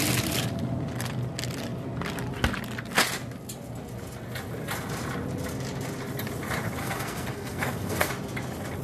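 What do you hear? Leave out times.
Supermarket ambience: a steady hum from the refrigerated display cases under general store noise, with rustling from the phone being handled.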